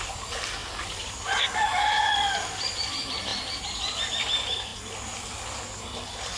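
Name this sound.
rooster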